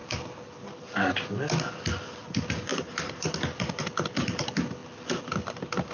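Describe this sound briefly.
Typing on a laptop keyboard: quick, irregular key clicks, with faint voices in the room now and then.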